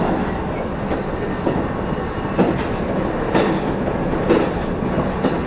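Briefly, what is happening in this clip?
Kintetsu 12200 series electric train running along the line: a steady rumble of wheels on rail with a faint motor whine that drifts slightly in pitch.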